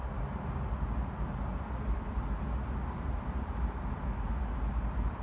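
Steady road and engine noise of a car driving through a road tunnel, heard from inside the car.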